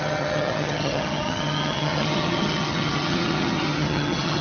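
Electric motors and propellers of a four-engine electric model Hercules airplane running with a steady multi-tone whine, one tone rising briefly about two seconds in.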